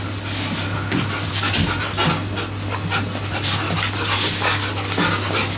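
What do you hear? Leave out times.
Siberian huskies panting as they wrestle on a blanket.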